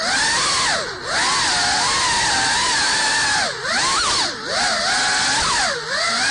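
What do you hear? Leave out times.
GEPRC Cinelog 35 cinewhoop's brushless motors and ducted propellers whining loudly close to the onboard camera's microphone, the pitch swooping up and down constantly as the throttle changes. The level dips briefly a few times as the throttle is chopped.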